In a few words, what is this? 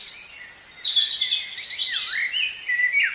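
bird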